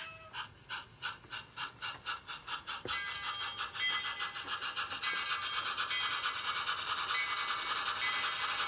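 Onboard sound of a Bachmann On30 0-4-2 Porter model steam locomotive: the tail of a whistle toot, then steady steam chuffs about three a second that grow louder and busier about three seconds in as the locomotive runs past, with short ringing tones over the chuffing.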